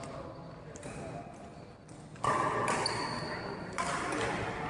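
Badminton rackets striking a shuttlecock in a men's doubles rally: sharp hits about a second apart in the second half.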